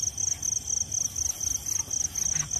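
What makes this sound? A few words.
insect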